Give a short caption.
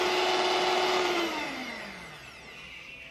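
Kaisa Villa electric hand mixer running with a steady whine.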